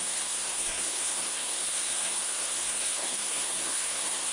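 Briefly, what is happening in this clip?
Small jungle waterfall splashing down a rock face: a steady, hissing rush of falling water.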